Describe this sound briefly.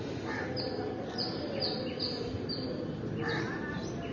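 Small birds chirping in quick runs of short, high calls over faint background noise.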